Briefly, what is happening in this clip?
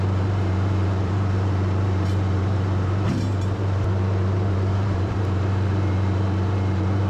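TYM 474 compact tractor's diesel engine running steadily at a constant speed while the front-loader bucket works against stumps and frozen ground.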